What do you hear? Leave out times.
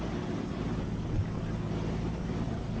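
Foot ferry's engine running steadily with a low hum, over the wash of its wake and wind on the microphone.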